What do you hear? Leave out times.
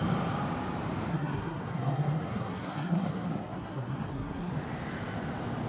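Steady low rumble of outdoor background noise, like distant traffic, with no distinct events.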